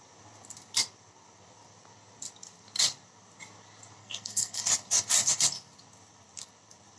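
Short, sharp slicing and scraping strokes as a magur (walking catfish) is cut into pieces on a boti, a curved blade held upright on the floor. Single strokes about a second and about two and a half seconds in, then a quick run of them about four and a half seconds in.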